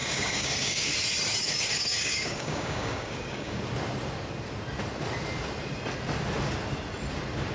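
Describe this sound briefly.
Freight train of enclosed auto rack cars rolling past, its steel wheels rumbling and clicking steadily over the rails.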